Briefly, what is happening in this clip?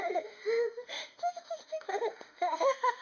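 A young baby giggling: short high-pitched bursts of laughter repeated all through, with a few longer squeals that fall in pitch.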